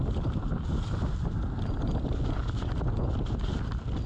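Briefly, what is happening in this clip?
Wind buffeting an action camera's microphone on a moving mountain bike, with tyre noise and frequent clicks and rattles from the bike over the trail.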